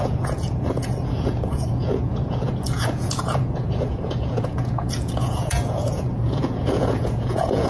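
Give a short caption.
Close-miked biting and chewing of refrozen powdery snow ice.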